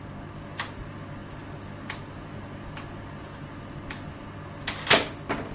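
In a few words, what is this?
clicks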